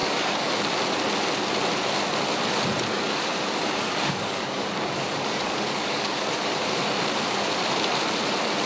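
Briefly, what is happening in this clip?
Heavy rain pelting a car's roof and windshield, mixed with tyres running through standing water, heard from inside the cabin as a steady rushing noise.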